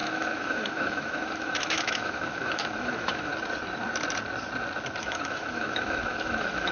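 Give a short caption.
Camera shutters clicking.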